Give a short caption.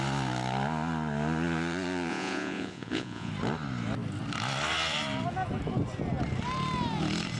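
Enduro motorcycles revving hard one after another on a dirt course. The engine pitch climbs and drops quickly with throttle and gear changes, and the sound breaks off and changes abruptly several times as one bike gives way to the next.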